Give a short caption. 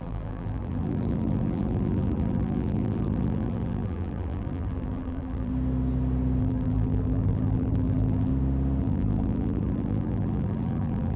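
Mazda Roadster four-cylinder engine under way, its note stepping and gliding with gear changes and throttle.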